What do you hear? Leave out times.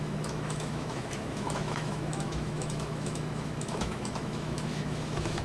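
Computer keyboard and mouse clicking at irregular intervals, short sharp clicks with a steady low hum underneath.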